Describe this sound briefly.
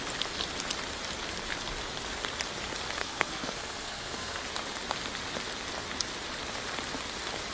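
Steady rain falling, with scattered sharper ticks of individual drops hitting.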